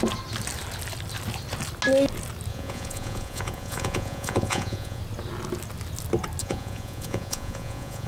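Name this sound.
rooster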